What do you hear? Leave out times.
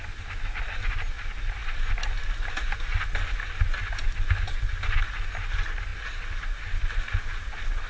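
Mountain bike riding over a leaf-strewn dirt singletrack: steady tyre noise with scattered clicks and rattles from the bike over bumps, and a low rumble of wind on the microphone.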